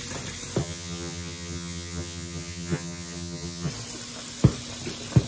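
A spoon stirring thick cornbread batter in a plastic mixing bowl, with a few light taps and scrapes against the bowl, over a steady background hiss.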